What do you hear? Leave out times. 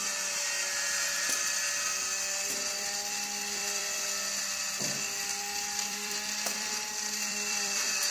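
Rotisserie spit motor running with a steady hum, with a few sharp clicks now and then.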